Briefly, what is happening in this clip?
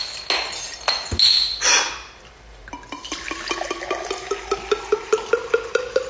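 Several sharp glass clinks with a short ring.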